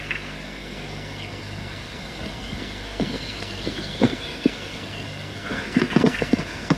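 Wooden wheelbarrow knocking and clunking as it is wheeled and handled: a few scattered knocks, the loudest cluster about six seconds in, over a steady low hum.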